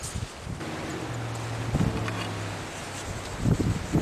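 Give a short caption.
Threaded galvanized steel pipe fittings being unscrewed with a pipe wrench.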